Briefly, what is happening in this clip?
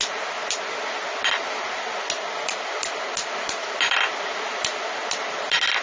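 Hand hammer striking red-hot rebar on a steel anvil: sharp ringing blows in quick runs, broken by short pauses, over a steady hiss.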